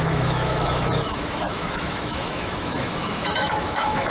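A low steady hum that stops about a second in, then a few light clicks and a sharp metallic clink near the end as a soldering iron is set into the stand's coiled-spring iron holder.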